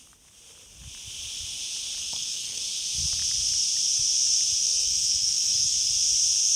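Chorus of cicadas in pine trees: a steady, high, dense buzz that swells over the first few seconds and then holds.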